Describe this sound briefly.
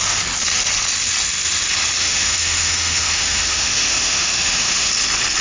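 Steady hiss of water spraying from a pistol-grip garden hose nozzle onto potted trees, over a low steady rumble.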